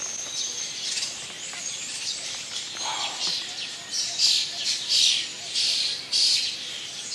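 Wild birds chirping and singing, several high chirps and short phrases, louder and thicker in the second half, over a quiet outdoor background.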